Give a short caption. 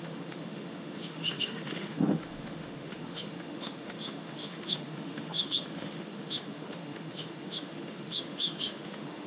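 Mourning doves pecking at seed in a plastic feeder dish: scattered light clicks and ticks.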